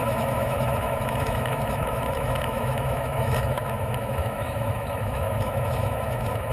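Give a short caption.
Wind rushing over a bicycle-mounted camera's microphone and tyre rumble on the road while riding, with a few faint clicks or rattles.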